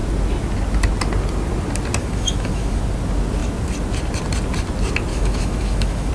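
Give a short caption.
Small scattered clicks and ticks of a precision screwdriver and fingers working on the plastic housing of a DJI Mavic Air remote controller as small screws are driven back in.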